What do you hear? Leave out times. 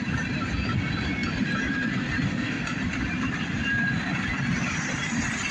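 Open hopper cars of a freight train rolling past: a steady rumble and clatter of steel wheels on the rail, with brief high-pitched wheel squeals now and then.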